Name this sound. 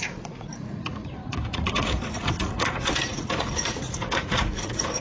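keys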